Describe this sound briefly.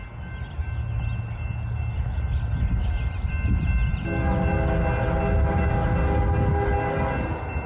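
Approaching Norfolk Southern-led freight train's diesel locomotive air horn, sounding for the grade crossing.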